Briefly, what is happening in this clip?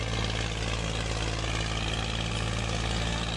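Massey Ferguson 240's three-cylinder diesel engine running steadily under heavy load while dragging a disc harrow through the soil.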